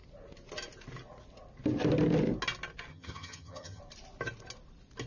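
Rustling and clicking of a plastic plant pot and crumbly potting substrate being handled over a metal basin as an orchid is unpotted, with one louder clatter about two seconds in.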